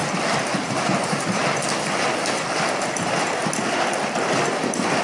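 Hoofbeats of a Quarter Horse mare under saddle on the dirt footing of an indoor arena, going on steadily as she moves around the ring.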